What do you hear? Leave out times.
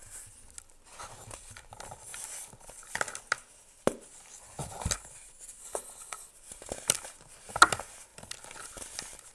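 Hands crushing pressed baking soda discs, the chalky blocks crunching and crumbling into powder that trickles into a plastic tub. It sounds like dense, irregular crackling made of many small sharp crunches, with a few louder snaps.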